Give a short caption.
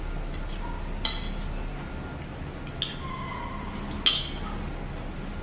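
Metal spoon and fork clinking against a ceramic plate while eating.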